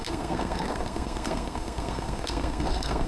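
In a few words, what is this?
clicks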